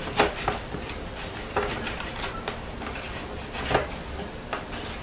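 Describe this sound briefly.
Paper rustling and light finger taps as a folded paper triangle is pressed and glued onto the side of a paper-covered box.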